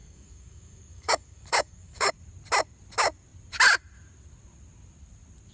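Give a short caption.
Primos hand-held bellows squirrel call, squeezed to imitate squirrel barks and call in squirrels.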